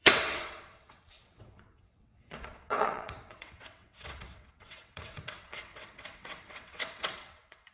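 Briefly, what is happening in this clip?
Handling and assembly noise from an MP155 12-gauge semi-automatic shotgun: separate metal and polymer clicks, knocks and short scraping slides as its parts are fitted together and the gun is set down on a wooden table. A few sharp knocks stand out, with quiet gaps between.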